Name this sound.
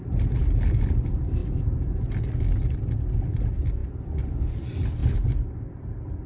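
car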